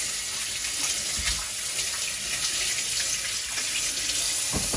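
Water running from a tap into a sink as hands are washed under it, a steady rushing stream with a couple of soft knocks.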